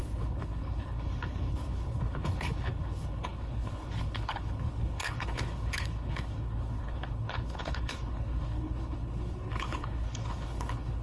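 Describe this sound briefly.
Irregular light clicks and taps of hard plastic and metal as a recoil starter cover is handled and pressed onto a Husqvarna 371 XP chainsaw, over a steady low hum.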